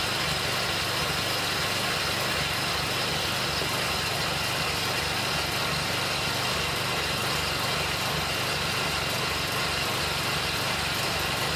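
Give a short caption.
Riding lawn mower's Kohler Courage 16.5 hp OHV engine running steadily at a constant speed, with no revving.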